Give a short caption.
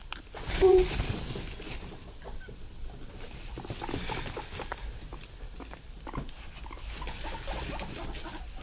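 A guinea pig rustling and moving about in hay, with a few soft, short low-pitched calls.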